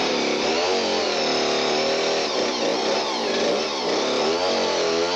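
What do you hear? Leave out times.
Two-stroke chainsaw running hard, its pitch dipping and rising several times.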